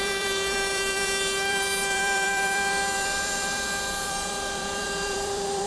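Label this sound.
router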